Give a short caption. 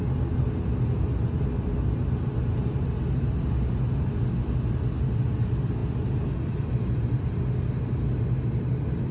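ATR 42-600's twin Pratt & Whitney PW127M turboprop engines and propellers heard from inside the cabin, droning steadily at taxi power.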